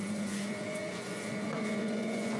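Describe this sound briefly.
Hum and whine of a Trenitalia electric train's motors heard from inside the passenger carriage, the tones climbing slowly in pitch and growing louder as the train picks up speed.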